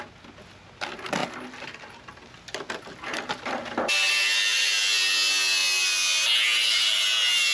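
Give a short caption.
Handheld grinder with a cut-off wheel cutting through the rusted sheet steel of a mower grass-catcher basket: a loud, steady, high whine with a grinding hiss.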